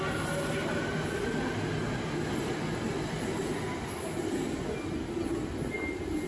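Beijing Subway Line 4 train pulling out of the station: the traction motors whine, rising in pitch as it accelerates over a dense rumble of wheels on rail. The whine fades about one and a half seconds in and the rumble thins as the train leaves.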